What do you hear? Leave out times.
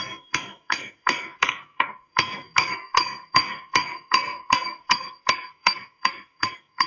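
Small hammer striking a steel chisel point against a stone grinding slab (shil), pecking pits into its face to roughen the grinding surface.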